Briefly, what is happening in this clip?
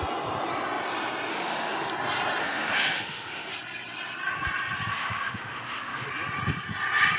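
Radio-controlled model jet's turbine engine on its takeoff run and climb-out.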